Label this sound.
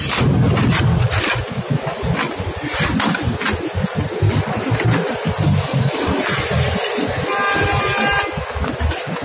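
car horn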